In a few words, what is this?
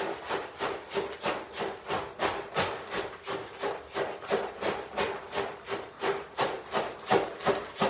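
food stirring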